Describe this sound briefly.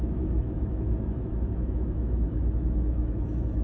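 Cabin noise of a car driving on a motorway: a steady low rumble of tyres and engine heard from inside the car. There are a couple of faint ticks late on.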